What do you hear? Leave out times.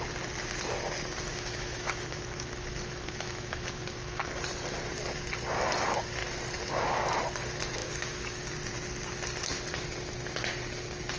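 Pork pieces sizzling steadily on an electric tabletop grill over a steady hum, with close eating sounds: many small clicks of chopsticks and chewing.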